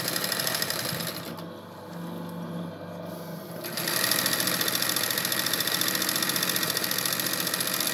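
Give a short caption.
Sewing machine doing satin-stitch machine embroidery, its needle running fast and steadily.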